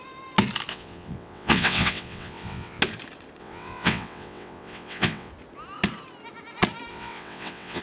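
A curved hand blade hacking at a tree branch: sharp chopping strikes at irregular intervals, roughly a second apart. Goats bleat several times between the strikes.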